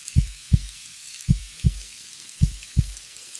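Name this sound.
heartbeat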